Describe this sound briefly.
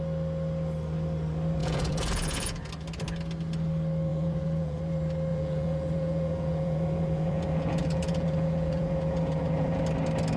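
Bobcat skid steer's engine running under load while its hydraulic brush cutter spins, a steady whine over the engine's hum. Irregular bursts of crackling and snapping come as brush is cut and chips are thrown.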